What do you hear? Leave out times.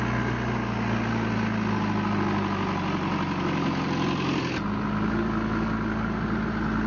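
A JCB backhoe loader's diesel engine running under load as it pushes and carries earth.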